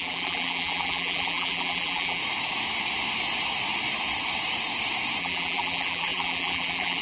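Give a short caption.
Steady hiss of a smoke-evacuator suction unit running without a break.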